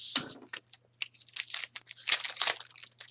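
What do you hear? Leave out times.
Foil trading-card pack being torn open and its wrapper crinkled by hand.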